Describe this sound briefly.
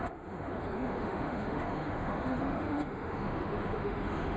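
Street noise from heavy lorries running, with voices in the background.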